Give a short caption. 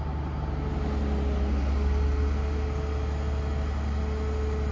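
Caterpillar M322D MH wheeled material handler's diesel engine running under load with a steady low drone, while its hydraulic system whines at a pitch that rises and falls as the upper structure slews and the boom moves.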